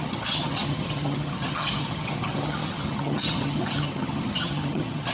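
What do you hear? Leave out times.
A man chewing mouthfuls of rice and grilled catfish close to the microphone.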